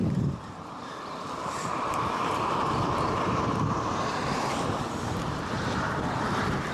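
Gusty wind buffeting the microphone, with a steady rushing noise that swells about one and a half seconds in and then holds.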